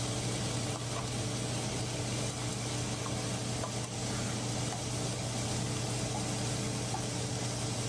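Canned beef sizzling in a hot frying pan as it is spooned in with a wooden spatula: a steady frying hiss over a low hum, with a few faint scrapes.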